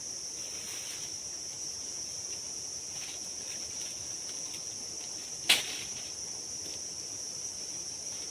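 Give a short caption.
Steady high-pitched insect chirring, with faint intermittent rustles of bamboo and dry leaves being handled and a single sharp click late on.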